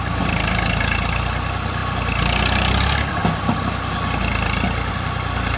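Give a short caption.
Massey Ferguson 240 tractor's three-cylinder diesel engine running under load while it pulls a trailer heaped with soil. The engine note climbs and drops a few times and changes abruptly several times.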